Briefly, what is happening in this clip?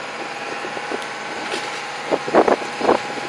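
A compact telescopic crane's engine running steadily.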